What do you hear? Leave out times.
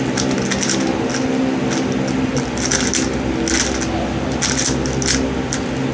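MF3RS2 3x3 speedcube being turned fast.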